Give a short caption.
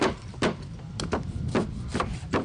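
Stone mortar and pestle pounding spices for a marinade paste.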